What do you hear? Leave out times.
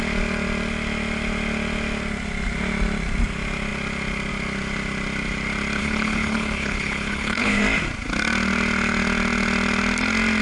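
Enduro motorcycle engine running as the bike is ridden over sand, the revs dropping and climbing back a few times as the throttle is eased and opened.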